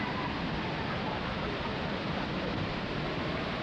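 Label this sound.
waterfall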